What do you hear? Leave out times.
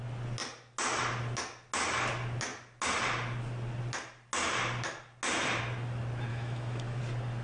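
A hammer striking metal parts of a Subaru 4AT automatic transmission.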